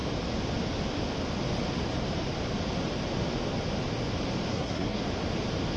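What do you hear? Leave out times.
Steady, even station platform ambience with no distinct events.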